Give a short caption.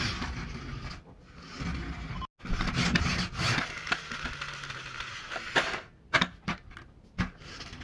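Plastic toy trucks being handled and pushed along a hard tabletop. Scattered clicks and knocks of plastic parts alternate with longer stretches of wheels rolling and scraping on the surface.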